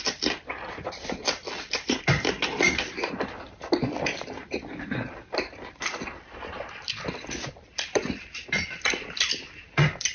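A person chewing and crunching food: a raw red chili pepper, then a bite of a steamed bun, heard as many quick, irregular mouth clicks.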